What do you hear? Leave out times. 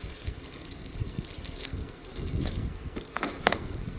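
Handling noise from unpacking a power drill: plastic wrapping crinkling and a hard plastic carry case being knocked.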